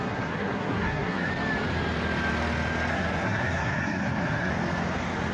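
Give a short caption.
Auto-rickshaw and car engines running steadily as the vehicles wade through a flooded road, over a continuous wash of water churned by the wheels.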